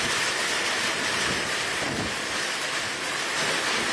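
Heavy rain mixed with hail pelting down, a steady loud rush.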